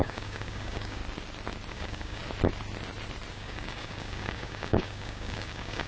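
Three dull thuds about two and a half seconds apart over a faint low hum.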